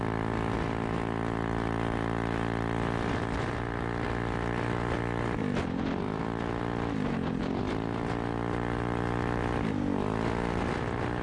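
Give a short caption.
Yamaha Aerox 155 scooter's single-cylinder engine running through an aftermarket Corse Italian Performance exhaust.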